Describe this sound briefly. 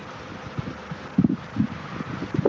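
Wind buffeting the microphone: a steady hiss.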